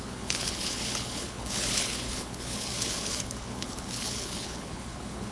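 Fishbowl slime, a clear slime packed with small plastic beads, crunching and crackling as a hand presses and kneads it. The crackle comes in several bouts and thins out over the last couple of seconds.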